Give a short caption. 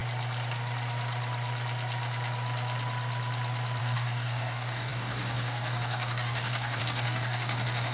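Union Special 39200 AE industrial overlock sewing machine running steadily at speed, stitching a strip of fabric fed by hand: a constant motor hum under a fast, even rattle of the stitching mechanism.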